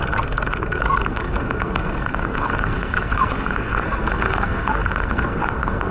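Riding noise picked up by an action camera mounted on a bicycle: a steady rush of wind on the microphone, with a fast, irregular rattle of clicks as the bike runs over the road.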